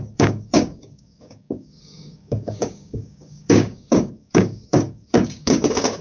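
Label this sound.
battery pack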